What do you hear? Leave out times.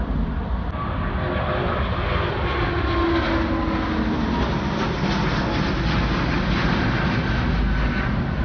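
Twin-engine jet airliner at take-off power climbing out overhead.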